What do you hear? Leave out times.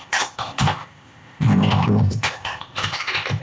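Typing on a computer keyboard: runs of keystrokes as a terminal command is entered, with a voice murmuring over parts of it.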